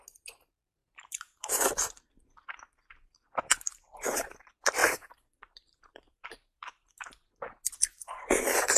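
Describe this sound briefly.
Close-miked eating of soft dumplings in chili oil.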